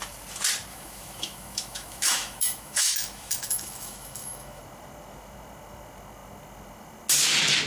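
AR-15 carbine firing a single supersonic Monarch .223 round through a Gemtech G5 suppressor about seven seconds in: one sharp report with a tail that fades over about a second and a half. Before it, a few sharp metallic clicks and clacks as the rifle is readied.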